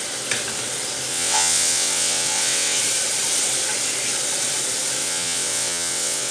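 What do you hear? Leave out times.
Chicken thigh pieces frying in oil with onion, garlic, ginger and chili in a non-stick pot, a steady sizzle with a few light scrapes and knocks of the stirring spoon.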